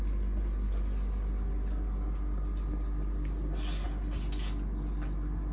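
Soft wet squishing as a roast chicken drumstick is pulled from the plate, then a bite into its crisp skin about three and a half seconds in, over a steady low hum.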